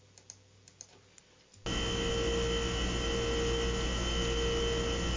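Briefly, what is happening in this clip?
Recorded refrigerator hum played on its own.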